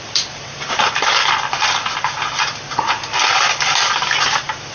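Hard plastic fishing-lure packaging being handled and pried open by hand: irregular clicks, crackles and clattery taps.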